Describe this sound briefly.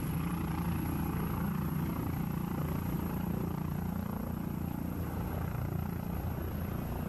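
Air ambulance helicopter with its turbines and rotors running at full power, lifting off from the ground into a low hover. A steady, loud noise with a constant high whine over it.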